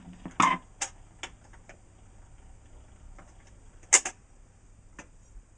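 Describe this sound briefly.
Portable record player's tonearm mechanism clicking and clunking as the arm swings across the record, over a steady low hum from the turntable.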